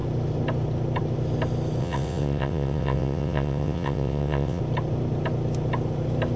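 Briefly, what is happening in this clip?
Semi truck's engine idling inside the cab.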